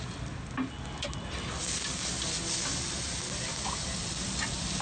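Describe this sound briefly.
Egg and masala sizzling on a large flat griddle (tawa), with a steel spatula scraping and clicking against the hot surface.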